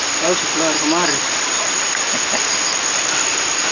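Insects shrilling in a steady, unbroken high-pitched drone, with a low voice murmuring briefly about a second in.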